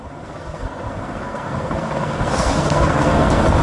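A passing road vehicle, its engine and road noise growing steadily louder throughout.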